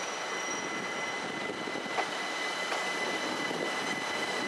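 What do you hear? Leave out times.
Train wheels running on rails.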